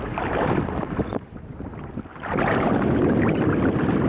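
Wind buffeting the microphone over shallow open water, with small crackles of water lapping. It drops off about one and a half seconds in, with a sharp click, then gusts back up about a second later.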